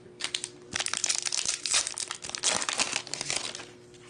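Hockey trading cards being handled and fanned through in the hand, a quick run of rustles, crinkles and clicks that starts about a second in and lasts about three seconds.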